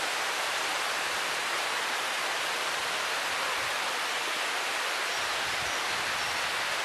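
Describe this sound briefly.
Small stream rushing, a steady even hiss of running water.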